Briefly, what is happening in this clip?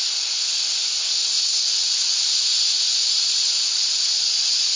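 Hot air rework station blowing a steady high hiss onto a circuit board to melt the solder under a small surface-mount converter chip and lift it off.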